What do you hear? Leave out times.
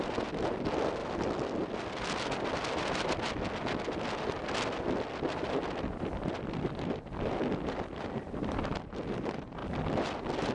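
Strong, gusty wind blowing across the microphone.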